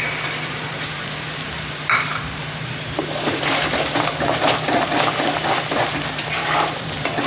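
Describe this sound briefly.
Jaggery syrup with ghee bubbling and sizzling in a kadhai, foaming up as it nears the setting stage, while a spatula stirs and scrapes it around the pan. Two sharp clacks of the spatula against the pan.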